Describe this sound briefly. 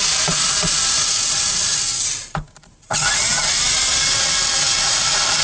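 Electric screwdriver backing Phillips screws out of a laptop's bottom cover.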